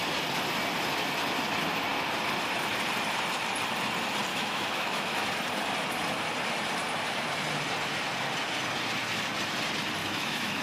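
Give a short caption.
A mini roller coaster train's wheels running along its steel track: a steady, unbroken rolling noise.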